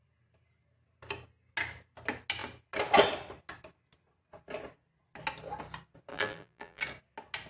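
A spoon stirring curdled milk in a cooking pan on the stove, scraping and clinking against the pan in quick, irregular strokes that start about a second in.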